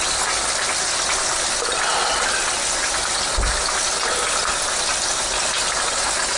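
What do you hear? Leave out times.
Curry simmering in pans on a gas stove.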